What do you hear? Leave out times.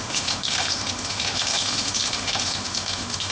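Bone-in kalbi short ribs deep-frying in hot oil: a dense sizzle with many small crackles.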